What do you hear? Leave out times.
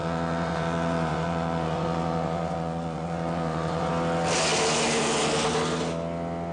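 GX Commercial Big Bear BBC72 wood chipper with its V-twin engine running at a steady speed while it chips hard oak limbs.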